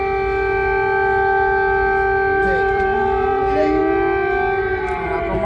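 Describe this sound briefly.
Several sirens wailing at once.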